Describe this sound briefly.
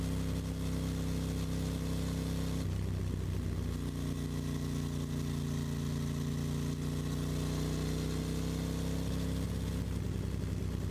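Ducati Monster 620's air-cooled L-twin engine running as the bike rides along, with wind noise over it.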